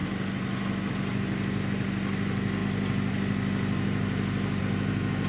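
BMC 1.5 four-cylinder inboard boat engine idling steadily and smoothly at about 1000 rpm.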